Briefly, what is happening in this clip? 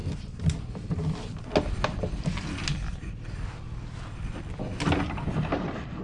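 Handling noise around a plastic kayak: irregular knocks, clicks and scrapes as rope and gear are handled.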